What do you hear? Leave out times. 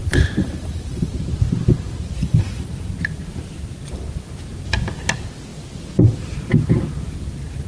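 Irregular sharp clicks, taps and light knocks of a utility knife blade picking and cutting the worn original Buna rubber seals out of the grooves of a steel BMW Vanos piston, which is handled by hand.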